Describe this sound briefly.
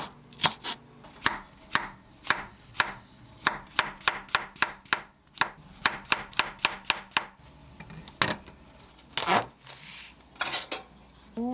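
Chef's knife chopping onion and slicing green onion (daepa) on a wooden cutting board.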